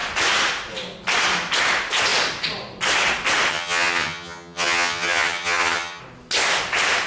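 A group of people clapping hands together in a steady rhythmic pattern, about one or two sharp claps a second, some in close pairs, each with a short ring in the room. It is a body-percussion rhythm exercise, clapping a four-beat pattern in time.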